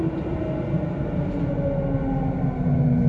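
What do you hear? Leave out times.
Tokyu Y500 series electric train running, heard at the gangway between cars: steady wheel-and-rail rumble.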